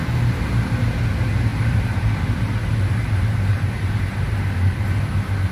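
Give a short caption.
A steady low engine rumble, like a motor vehicle running.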